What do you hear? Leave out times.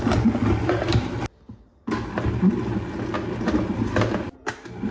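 Vitamix blender run in three short pulses, each cutting off sharply, to chop onion and carrot coarsely so the pieces keep some texture.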